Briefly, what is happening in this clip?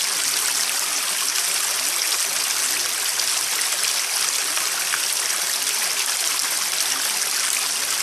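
Steady sound of running water like a stream, unchanging throughout.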